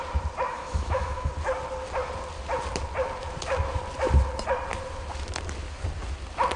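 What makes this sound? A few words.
dog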